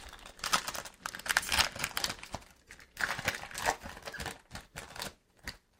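Foil trading-card pack wrapper being torn open and crinkled by gloved hands: faint, irregular rustles and crinkles that come and go over several seconds.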